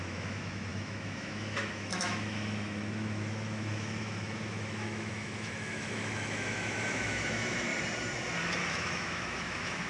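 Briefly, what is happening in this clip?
Diesel engines of heavily loaded sugarcane trucks driving past.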